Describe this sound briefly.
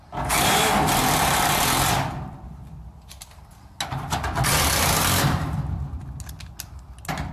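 A cordless power driver driving screws through the hinges into the steel garage door sections.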